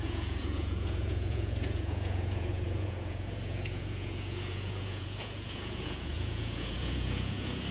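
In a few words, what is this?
machinery engine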